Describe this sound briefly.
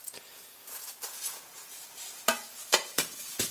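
Light handling noises.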